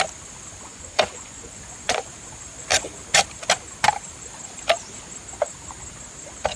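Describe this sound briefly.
A blade cutting into a wooden pole by hand: irregular sharp knocks and cracks of wood, coming in quick clusters separated by pauses.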